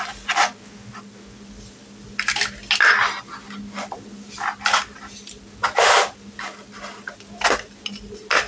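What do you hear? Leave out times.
Large hollow plastic building blocks being handled, snapped together and set down on a table: irregular clicks, knocks and short scraping rattles, sometimes singly and sometimes in quick clusters.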